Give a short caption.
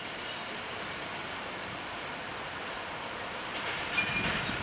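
A JR Freight DE10 diesel-hydraulic locomotive running at low speed while shunting, its engine and running gear making a steady rumble.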